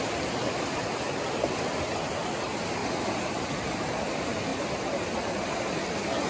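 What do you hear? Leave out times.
Steady rushing of flowing water, with a few brief knocks.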